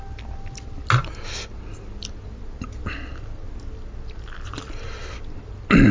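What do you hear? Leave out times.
Close-miked mukbang eating of whole curry chicken by hand: wet chewing, biting and crunching of the meat.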